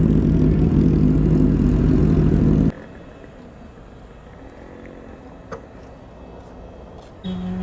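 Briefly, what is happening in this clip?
Inline-four sport motorcycle engine revving up and down several times.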